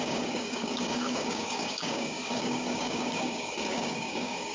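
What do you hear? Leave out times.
Close-up eating sounds: noodles slurped and chewed with soft mouth clicks.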